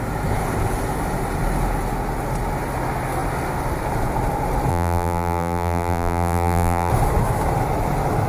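Steady driving noise of a moving car heard from inside its cabin.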